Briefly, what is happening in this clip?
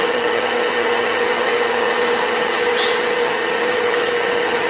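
Ergonomic lift-assist manipulator with a gripper attachment working: bursts of air hissing as the gripper and arm are operated.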